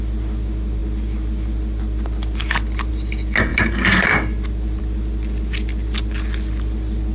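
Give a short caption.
Glossy slime and soft clay handled in a glass dish.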